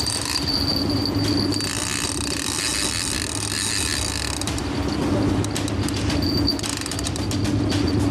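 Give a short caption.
Baitcasting fishing reel clicking and ratcheting while a hooked wels catfish fights against the rod, over a steady low hum.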